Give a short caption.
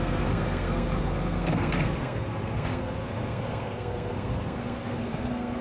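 Volvo side-loading garbage truck with its diesel engine running while the hydraulic grab arm lifts and tips wheelie bins into the hopper. A steady hum comes and goes, with a few sharp clunks of bins knocking.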